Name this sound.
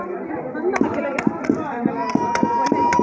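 mortar and pestle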